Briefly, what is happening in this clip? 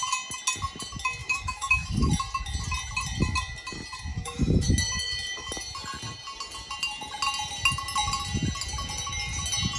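Alpine livestock bells on grazing goats and cows ringing and clanking steadily and irregularly, mixed with uneven low rumbles.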